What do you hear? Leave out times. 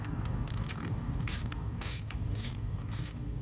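Socket ratchet clicking as it runs down the bolt holding the ground wires on an outboard's starter.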